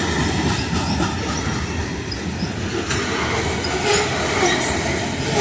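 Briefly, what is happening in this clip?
Freight train of covered hopper cars rolling past close by: a steady rumble of steel wheels on the rails, with the repeated clicks and clatter of wheels passing over rail joints.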